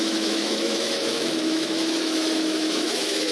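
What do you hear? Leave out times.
Two drag-racing cars' engines, loud and close through a camcorder microphone. They hold steady revs at the starting line.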